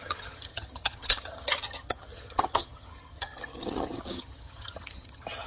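Metal spoons clicking and scraping against ceramic plates and bowls as people eat, many small irregular clinks, with a faint voice briefly about four seconds in.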